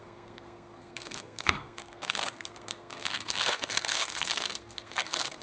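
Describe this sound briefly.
A football trading-card pack's wrapper being torn open and crinkled.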